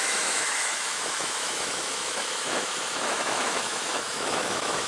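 Wind rushing over a motorcycle-mounted microphone at road speed, with motorcycle engines running underneath. The rush swells for a couple of seconds about halfway through.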